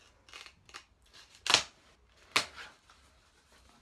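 Cardboard snack packaging being handled and opened: a handful of short, sharp rustles and snaps, the loudest just under two seconds in.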